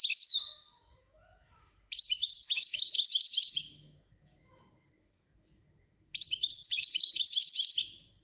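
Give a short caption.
European goldfinch singing.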